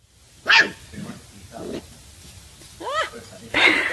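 A puppy yapping: a few short, high barks, the loudest about a second in and another near the end.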